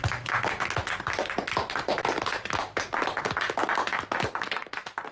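Applause from a small audience: many hands clapping, thinning out and fading away toward the end.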